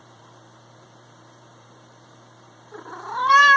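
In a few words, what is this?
cat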